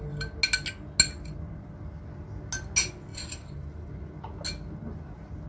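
A metal spoon clinking against a small glass bowl: a scattering of light, sharp taps, most of them in the first three and a half seconds, as egg yolks are scraped out of the bowl.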